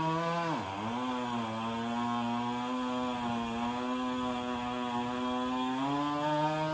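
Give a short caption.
Two-stroke chainsaw running at high revs, its pitch dipping and recovering again and again as it cuts into wood.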